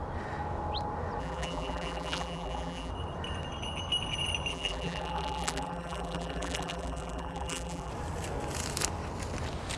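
Open-field ambience: a steady low outdoor noise with faint bird calls, a short chirp about half a second in and a thin high call held for a few seconds. In the second half come scattered footsteps crunching through dry stubble.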